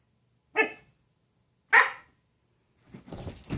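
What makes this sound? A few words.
dog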